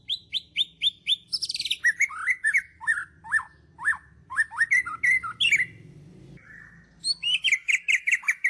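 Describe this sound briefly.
White-rumped shama (murai batu) singing: loud phrases of rapid repeated notes and trills, broken by short pauses.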